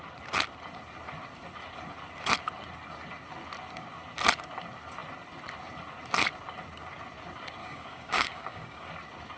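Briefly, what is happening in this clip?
Dishwasher wash cycle heard from inside the tub: a steady rush of water spraying from the pump-fed spray arms.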